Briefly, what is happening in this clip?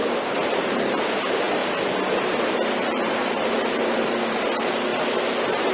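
Steady rush of wind over the microphone from a Honda NC700 motorcycle at expressway speed, with the bike's parallel-twin engine droning faintly underneath.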